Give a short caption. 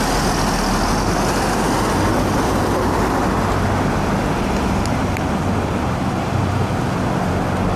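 Car engine hum and road noise from a slowly moving car in traffic, steady throughout.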